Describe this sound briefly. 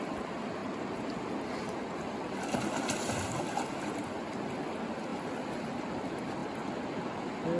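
Shallow river current running steadily over a riffle, an even rush of water throughout.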